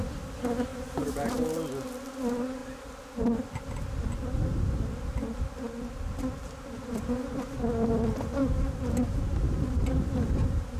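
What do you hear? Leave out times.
A mass of honey bees buzzing up close, a hum that wavers in pitch, with a few light knocks in between.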